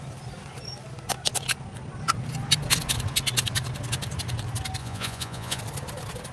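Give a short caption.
A metal tool jabbing and stirring into gritty soil in a plastic pot.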